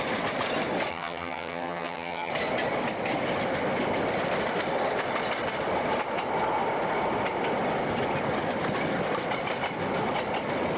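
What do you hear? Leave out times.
Narrow-gauge steam locomotive running at speed, a steady loud rumble and rattle of its running gear and wheels on the rails.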